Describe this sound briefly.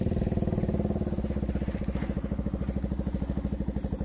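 Motorcycle engine running as it is ridden slowly at low speed, a steady engine note with its firing pulses close to the microphone.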